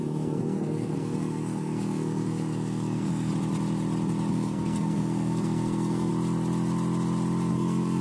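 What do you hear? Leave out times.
Motorcycle engine running steadily under way.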